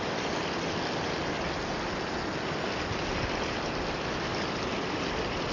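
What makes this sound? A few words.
river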